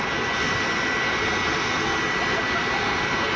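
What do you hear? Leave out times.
General Electric J79 military jet engine inside a jet-powered ambulance, running loud and steady with a high whine over the noise.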